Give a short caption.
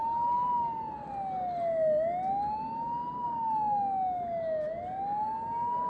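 A siren wailing: its pitch climbs quickly.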